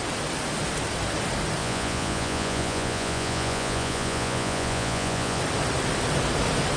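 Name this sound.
ocean waves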